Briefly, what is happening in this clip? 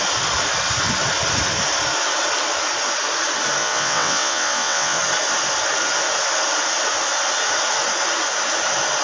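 Metal lathe running steadily as it turns a round metal bar: a constant machine whirr.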